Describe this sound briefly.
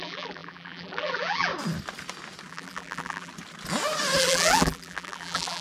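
A tent zipper pulled in two strokes, the buzz rising and falling in pitch with the pull speed.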